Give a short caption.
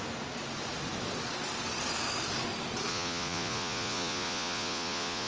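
London double-decker bus engines running as the buses pull past and away.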